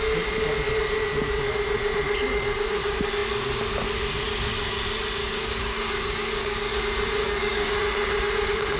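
Steady motor whine: one constant, slightly wavering hum with fainter higher tones over an even rushing noise.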